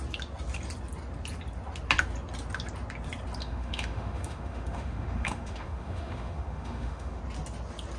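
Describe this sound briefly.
Metal spoon stirring chunks of beef and sliced onion through broth in a slow cooker's crock: soft wet stirring with a few light clicks of the spoon.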